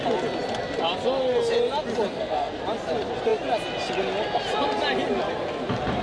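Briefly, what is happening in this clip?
Stadium crowd chattering, many voices talking over one another with no single voice standing out.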